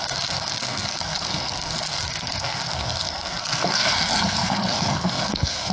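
Steady sizzling hiss with small crackles from vegetables cooking in water in a clay pot over a wood-fired mud stove.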